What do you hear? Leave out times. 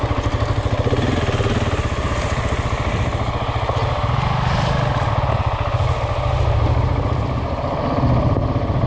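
Single-cylinder engine of a KTM 690 Enduro motorcycle running on the move, its note rising and easing with the throttle.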